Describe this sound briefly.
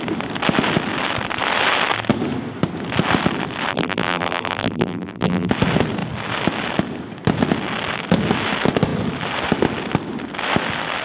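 Fireworks display: aerial shells bursting overhead, many sharp bangs in quick succession with no let-up.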